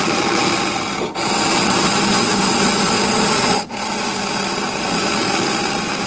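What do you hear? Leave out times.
Indian cobra hissing.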